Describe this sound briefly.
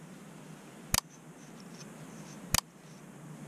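Plastic comb scraping and scratching flakes off the scalp at the hairline.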